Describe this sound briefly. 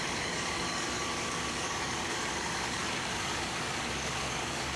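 Aerial ladder fire truck's diesel engine running steadily at low speed as the truck moves slowly.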